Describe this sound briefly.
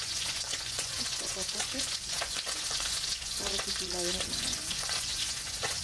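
Pieces of pindang tongkol (salted, boiled mackerel tuna) being shallow-fried in oil in an old Teflon pan: a steady hissing sizzle, dotted with small pops and clicks.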